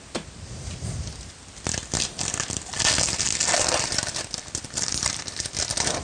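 Foil wrapper of a baseball card pack being torn open and crinkled, a dense crackling that starts about one and a half seconds in, is loudest about a second later, and stops suddenly near the end. A few small clicks of cards being handled come before it.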